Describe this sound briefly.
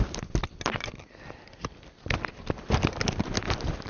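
Close handling noise: irregular knocks, scrapes and rustling as fabric rubs over the microphone while the person moves about on leaf-littered ground.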